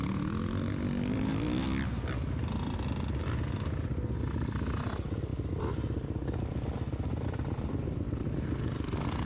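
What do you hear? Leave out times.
Motocross dirt bike engine running close by, its pitch rising and falling as it is revved, with more dirt bikes running on the track.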